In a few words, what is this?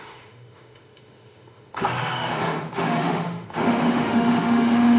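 blender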